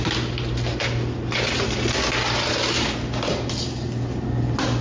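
Weatherstrip being pulled out of a door jamb: an irregular run of scrapes, clicks and snaps, the sharpest about four and a half seconds in, over a steady low hum.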